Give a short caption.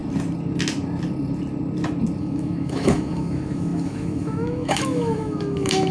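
Slime being squeezed and pulled by hand, giving about six scattered sharp clicks and pops over a faint steady hum.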